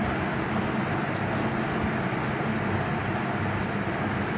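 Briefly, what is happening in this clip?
Steady machine-like hum with an even rushing noise over it, unchanging and with no distinct clicks or knocks.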